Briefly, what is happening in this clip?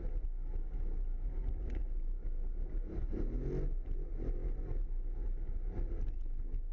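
Engine of a Yamaha off-road vehicle running under way on a dirt trail.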